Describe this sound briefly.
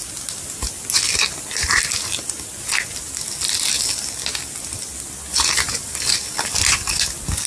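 Soft, foamy blue soap being squeezed, stretched and torn apart by hand, giving irregular soft crackling and tearing with quiet pauses.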